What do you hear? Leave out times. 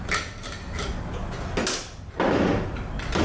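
Metal transmission parts clicking, clanking and scraping as a THM-125C automatic transmission's forward clutch drum is opened up and its parts handled. Separate sharp clicks come first.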